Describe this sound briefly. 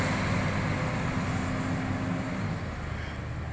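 Side-loader recycling truck's diesel engine pulling away and fading steadily as it drives off.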